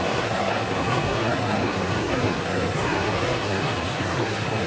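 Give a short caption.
Embraer 170 regional jet's twin GE CF34-8E turbofans at take-off power through the take-off run and lift-off: a steady, loud rushing engine noise.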